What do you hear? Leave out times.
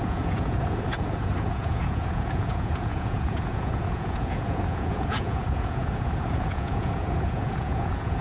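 Scattered light metallic clicks and ticks as hands handle copper refrigerant tubing and fittings around an expansion valve inside an air handler.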